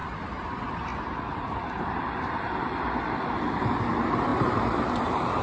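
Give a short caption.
A road vehicle passing by.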